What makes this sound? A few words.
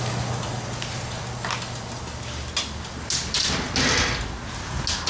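knocks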